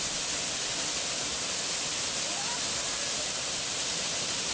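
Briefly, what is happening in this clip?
Steady, loud rush of falling water, an even hiss and roar without a break.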